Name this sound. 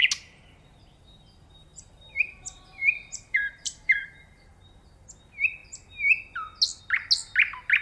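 nightingale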